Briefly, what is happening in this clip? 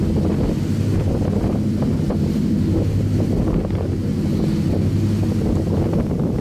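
Wind buffeting the microphone and the rush of churning wake water from a motorboat under way, over the steady low drone of its engine.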